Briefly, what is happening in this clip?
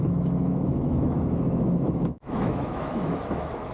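Heavy lorry's diesel engine running, heard from inside the cab while driving, its note shifting up and down with the revs.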